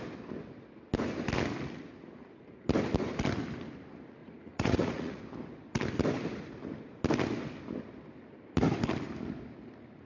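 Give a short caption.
Consumer fireworks battery firing a rapid series of aerial shots.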